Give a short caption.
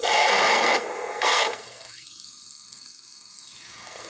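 Portable DVD player's disc drive seeking on the black screen between titles.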